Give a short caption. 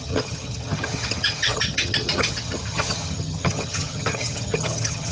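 Close-up eating sounds from hand-eating: chewing and wet mouth clicks, with fingers working rice and soft food on the plate. Short, irregular crackles.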